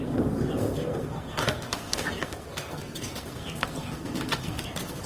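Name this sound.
dove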